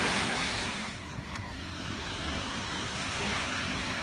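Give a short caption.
Small waves lapping and washing onto a sandy beach.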